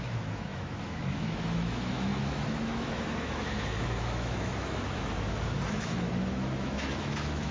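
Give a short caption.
City street traffic, with trolleybuses and cars driving past and a low hum that rises and falls as they go by.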